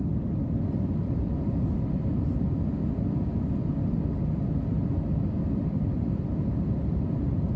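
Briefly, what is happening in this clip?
Steady cabin noise of a jet airliner in flight, heard from a window seat: an even low rush of airflow and engines, with faint steady hums above it.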